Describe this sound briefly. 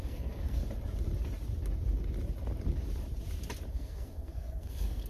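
Mahindra Thar's engine and drivetrain rumbling low and steady, heard from inside the cabin as it drives.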